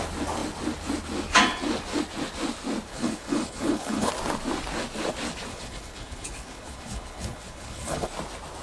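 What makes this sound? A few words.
sponge scrubbing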